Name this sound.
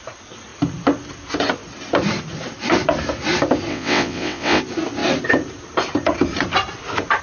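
saw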